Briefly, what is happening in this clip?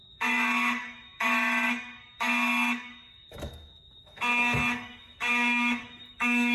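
FCI mechanical fire alarm horns buzzing in the temporal-3 evacuation code.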